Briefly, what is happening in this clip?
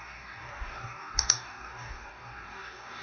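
Computer mouse clicking.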